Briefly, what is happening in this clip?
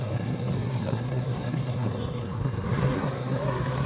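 Jeweller's soldering torch running as one steady, loud rushing noise, strongest low down.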